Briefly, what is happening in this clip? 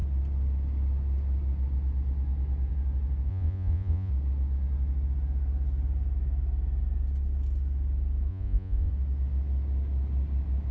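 Scania truck's diesel engine running with a steady low drone, heard from inside the cab while the truck drives on a snow-covered road.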